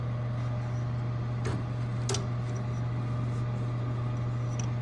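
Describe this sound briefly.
Steady mechanical hum of a running K40 CO2 laser cutter setup, with a few faint clicks of parts being handled.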